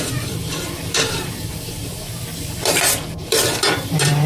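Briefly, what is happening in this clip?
A metal spoon stirring in a stainless steel pot, scraping and knocking against the sides and bottom in irregular strokes, some with a short metallic ring. Under it, a light sizzle of tomatoes, onion and chilli sautéing in oil.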